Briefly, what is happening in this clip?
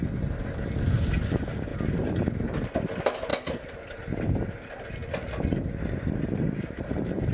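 Wind buffeting the camera microphone as it moves along at speed: a loud, uneven low rumble that rises and falls.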